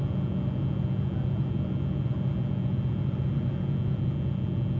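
A steady low drone with a rumble under it, unchanging in pitch and level.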